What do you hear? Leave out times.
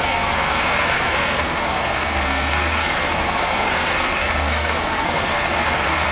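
Mercedes-Benz 560 SEC's V8 engine idling steadily with the hood open, running for a vacuum test.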